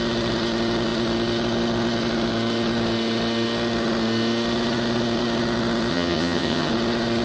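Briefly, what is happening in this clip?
Kubota GC-S500 self-propelled mower's two-stroke engine running steadily under load as it cuts tall, overgrown grass.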